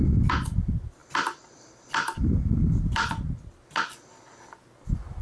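Chef's knife slicing small cucumbers on a plastic cutting board: a sharp knock of the blade striking the board about six times, roughly once a second, with duller low rumbling between the cuts.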